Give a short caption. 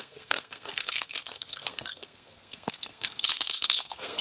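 Close-miked crunching and crackling of small whole spicy crabs, their shells cracked apart by hand and chewed, with brief pauses between bites.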